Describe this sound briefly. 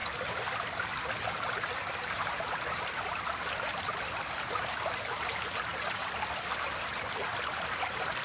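Steady rush of running water, like a stream or waterfall, with a fine bubbling texture.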